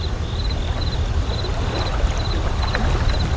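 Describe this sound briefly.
Outdoor nature ambience.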